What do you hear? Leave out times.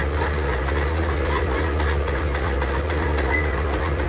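Komatsu crawler bulldozer's diesel engine running steadily under load while its blade pushes a pile of gravel, with faint scattered clicking and rattling on top.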